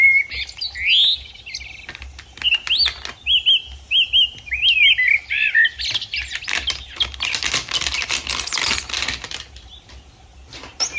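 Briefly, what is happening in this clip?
Small birds chirping and twittering in quick, repeated calls.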